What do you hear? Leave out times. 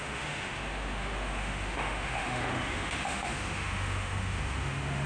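Noodle-stall kitchen sounds: a steady hiss over the steaming boiling pot, with a few light clinks of utensils.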